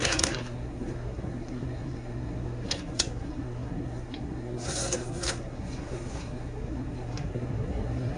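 A person eating a rotisserie chicken wing: short bursts of smacking and tearing from biting and chewing, a few seconds apart, over a steady low hum.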